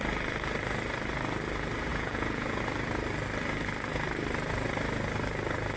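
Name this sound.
helicopter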